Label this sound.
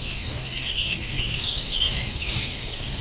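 animal chorus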